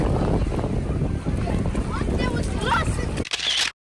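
Wind buffeting the microphone with a loud, steady low rumble. Children's voices come through faintly, and a short high-pitched shout follows near the end before the sound cuts off.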